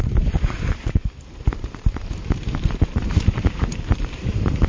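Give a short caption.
Wind buffeting an action camera's microphone over the rumble of a downhill mountain bike's tyres on a loose dirt and gravel trail, with frequent clicks and rattles of the bike over rough ground.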